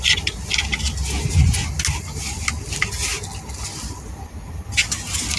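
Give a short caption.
Scattered small clicks and taps of a removed accelerator pedal assembly, a plastic sensor housing on a pedal arm, being handled and turned over in gloved hands.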